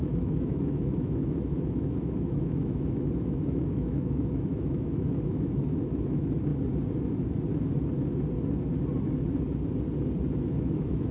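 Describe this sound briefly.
Steady low rumble of an Airbus A320-200 in flight, heard inside the cabin: engine and airflow noise that holds even throughout.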